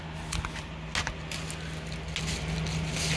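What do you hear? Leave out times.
Plastic Blu-ray cases being handled: a scattering of sharp clicks and knocks as a case is shut and the next one picked up, over a steady low hum.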